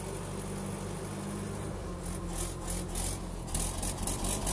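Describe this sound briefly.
Old forklift's engine idling steadily just after starting.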